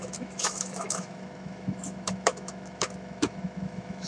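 Irregular light clicks and taps of small objects being handled and set down on a wooden tabletop while making slime, with a short hiss near the end.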